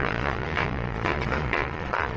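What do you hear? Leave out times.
Small centrifugal spin drum whirring steadily with a perforated basket of steel chain spinning inside.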